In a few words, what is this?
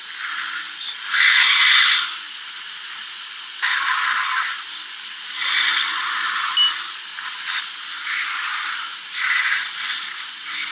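train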